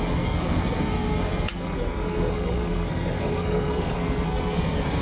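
Steady background din of a dim sum stall. About one and a half seconds in there is a sharp clink, followed by a thin, high ringing tone that lasts a couple of seconds.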